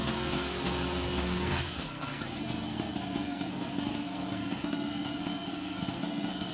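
Petrol lawn mower engine running steadily, its tone shifting about one and a half seconds in.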